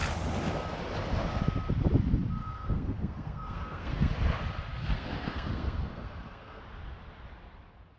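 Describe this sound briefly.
Wind buffeting the microphone over surf breaking on a beach.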